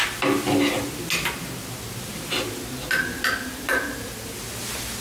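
A series of small clicks and light knocks as the receiving-bottle support and glass receiving flask of a rotary evaporator are handled and fitted on the stand rod, three of them near the middle followed by a brief ring.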